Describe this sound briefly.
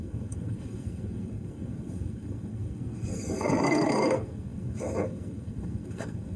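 A stick stirring and poking thick wet clay in a glass beaker, helping water soak down into the fine-grained clay: faint scrapes and taps.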